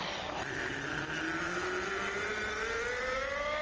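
Ring announcer's long drawn-out call, held for over three seconds with its pitch slowly rising, over crowd noise in the arena.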